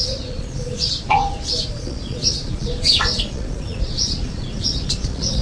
Luttons, UK - down the drainpipe ...
down the drainpipe ... droplets recorded at the bottom of a downpipe ... single lavalier mic blu tacked to a biro placed across the grating ... background noise ... bird calls from collared dove ... blackbird ... house sparrow ... wren ...
Malton, UK, 6 June